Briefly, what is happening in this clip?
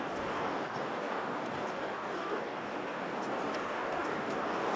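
Shallow river current running and lapping close by, a steady rush of water with small splashes and drips.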